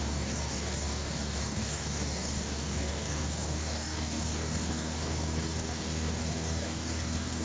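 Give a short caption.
Cessna 172's piston engine and propeller running steadily in flight, heard from inside the cockpit as a loud, even drone with a constant rushing hiss over it.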